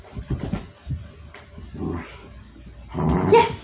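A puppy scuffling and padding on carpet with a few soft knocks as it goes for a rubber toy. Near the end comes a short, pitched sound as it grabs the toy in its mouth.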